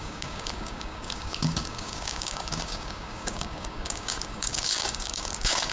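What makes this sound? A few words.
card wrapper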